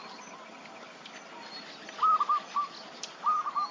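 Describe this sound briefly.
Small birds calling, most likely Eurasian tree sparrows.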